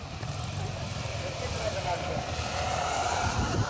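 Town street ambience: road traffic running steadily, with people's voices in the background, growing somewhat louder.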